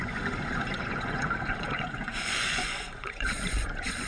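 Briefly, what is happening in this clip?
Scuba diver breathing through a regulator underwater.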